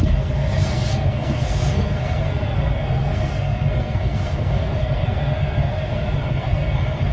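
Steady low rumble with a faint even hum inside a parked car's cabin.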